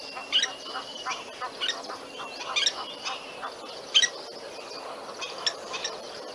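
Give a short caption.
Wild birds calling: a steady stream of short, sharp calls and brief whistles.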